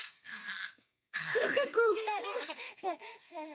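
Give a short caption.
A baby laughing hard during a game of peekaboo, in several long fits of laughter broken by short pauses.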